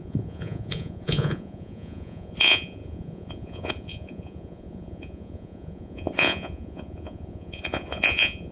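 Glass jar full of thread spools being picked up and tilted, the spools knocking against the glass in a few sharp, separate clinks. The sharpest come about two and a half seconds in and again near six and a half seconds in, with a quick cluster near the end.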